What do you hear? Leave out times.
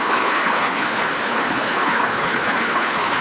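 Airbus A320 jet engines spooling up for a takeoff roll on a wet runway.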